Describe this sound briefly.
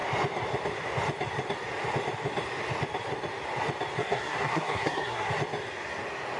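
A WAG-7 electric locomotive's horn sounds continuously as it charges through the station, with two brief breaks.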